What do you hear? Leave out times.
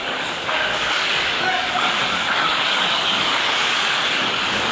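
Ice hockey skate blades scraping and carving across the ice, heard as a steady hiss.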